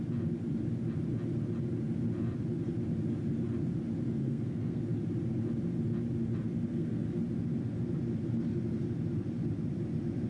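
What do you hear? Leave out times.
Cabin noise inside a Boeing 777-200ER in flight: the steady low rumble of engines and airflow over the fuselage, even and unbroken throughout.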